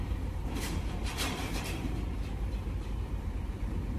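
Heavy diesel vehicle engines running with a steady low rumble, with two brief hisses of air about a second in and shortly after.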